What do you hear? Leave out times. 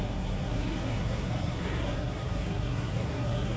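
Loncin 30 hp engine of a Krosh all-terrain vehicle running loudly and steadily at an even speed, without faltering.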